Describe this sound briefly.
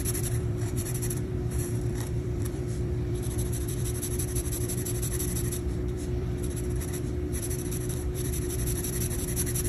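Felt-tip marker scratching across paper in repeated coloring strokes, in stretches broken by short pauses, over a steady low hum.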